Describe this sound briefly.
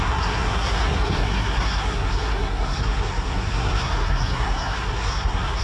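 Diesel work train running in the distance as it pulls away: a steady low rumble with a hiss that slowly fades.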